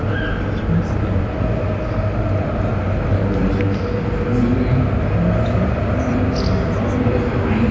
street ambience in front of pub, during the european soccer championship
Berlin, Germany